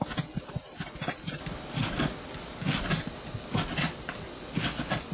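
Chef's knife slicing red chili into thin strips on a wooden cutting board, the blade tapping the board with each cut. A run of light quick taps, then slower taps in pairs about once a second.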